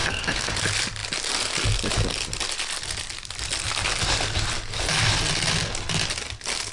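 Plastic Lego parts bags crinkling, with many small hard plastic Technic pieces clicking and rattling as they are handled and sorted.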